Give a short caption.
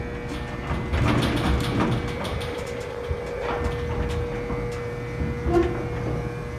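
Schumacher freight elevator in operation: a call button clicks.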